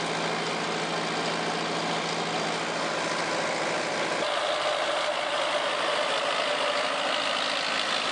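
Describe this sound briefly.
Lamborghini tractor's diesel engine running steadily under load while it pulls a mounted plough through the soil.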